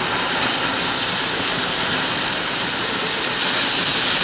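Steady rushing noise from a vehicle moving on a wet road: wind and tyre hiss, growing a little louder near the end.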